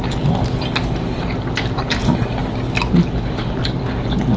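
Two people biting and chewing slices of BBQ pulled pork and bacon pizza close to the microphone: irregular small mouth clicks scattered through, over a faint steady low hum.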